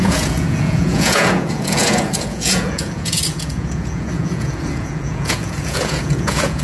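Aluminium foil crinkling and rustling in irregular crackles as a foil wrap is pulled open, with the clicks of metal tongs handling the food inside, over a steady low hum.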